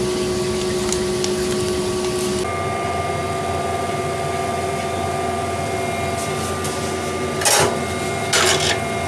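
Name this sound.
hum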